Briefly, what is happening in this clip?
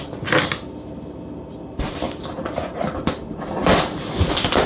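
Cardboard shipping box being handled and its clear packing tape picked and peeled.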